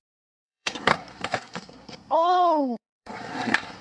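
Skateboard knocking and clattering: a run of sharp knocks of board and wheels on hard ground, then a short shout that rises and falls in pitch. After an abrupt cut, more skateboard knocks follow, with one sharp smack near the end.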